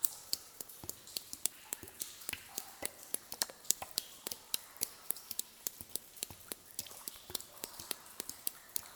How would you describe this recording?
In an underground mine, the sweet ambience of various tunnels, walking slowly into the water.